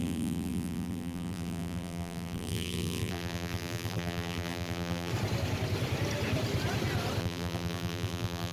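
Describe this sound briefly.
Motorcycle engine running with street and traffic noise, broken by a couple of abrupt edits.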